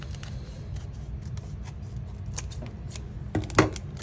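Clear plastic packaging crackling and a thin metal cutting die clicking as they are handled, with a louder clack about three and a half seconds in.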